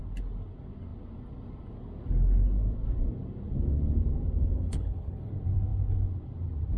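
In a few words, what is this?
car interior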